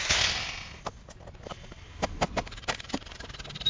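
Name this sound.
cut-off saw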